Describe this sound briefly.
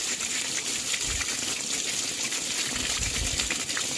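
Water running or gushing steadily.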